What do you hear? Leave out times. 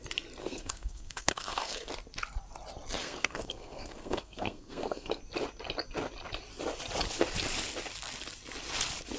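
Close-miked crunching and chewing of crispy double-fried cauliflower pakoras.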